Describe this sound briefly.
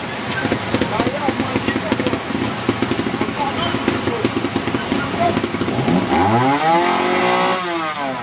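Trials motorcycle engine blipped and revved in repeated short bursts while picking over rocks.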